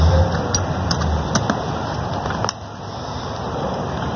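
Light clicks and rattles of hands working a studded motorcycle saddlebag's lock and strap clip, with a few soft thumps in the first second and a half, then one sharp click a little under three seconds in.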